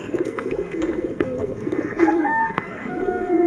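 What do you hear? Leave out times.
A flock of domestic pigeons cooing, many low, rolling coos overlapping.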